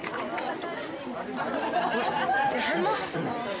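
Chatter of a crowd of people talking over one another, several voices at once, getting a little louder in the second half.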